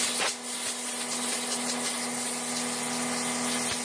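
Compressed-air blow gun hissing steadily through an oiled pleated motorcycle air filter, with a steady hum underneath. The air is driving the filter oil through all the pleats. The hiss dips briefly about half a second in and again near the end.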